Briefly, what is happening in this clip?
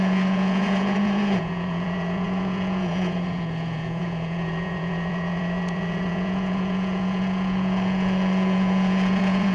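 Skip Barber race car's 2.0-litre SOHC four-cylinder engine at full throttle, heard from the cockpit. Its pitch climbs steadily through each gear.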